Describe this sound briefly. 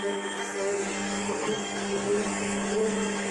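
SUNLU S9 Plus FDM 3D printer's stepper motors whining in short, shifting tones as the print head travels, over a steady low hum, as the machine begins its automatic bed leveling.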